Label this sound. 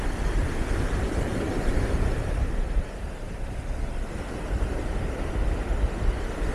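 wind and surf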